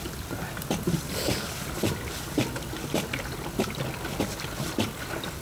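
Pond water glugging out of a plastic canister lying on its side, in regular gulps a little under two a second.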